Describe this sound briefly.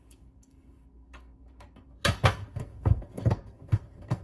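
Scattered metallic clicks, taps and rattles of a hand tool and screws as an electric oven's bake element is screwed back onto its mounting bracket inside the metal oven cavity.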